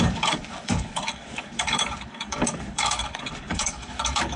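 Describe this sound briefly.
Chrome ignition switch bezel of a 1966 Ford Mustang being twisted off by hand while the spring-loaded switch is pushed in from behind: a run of irregular small clicks as it turns.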